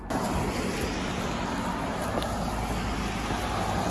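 Outdoor roadside ambience: steady traffic noise with wind on the microphone, starting suddenly just after the start.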